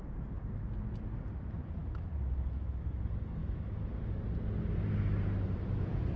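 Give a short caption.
Steady road-traffic rumble that swells and fades several times as vehicles pass. Faint, scattered crisp clicks sit on top: a cat chewing dry treats from a metal bowl.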